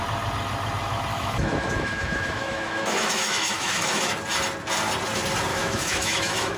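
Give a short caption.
Tractor engine running steadily, driving a PTO wood chipper.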